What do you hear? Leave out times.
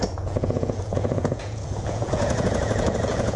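Gel blasters firing full-auto in long bursts, a rapid mechanical rattle from their electric motors and gearboxes, with a couple of short pauses between bursts.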